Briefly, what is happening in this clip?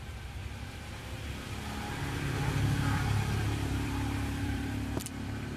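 Passing motor-vehicle traffic.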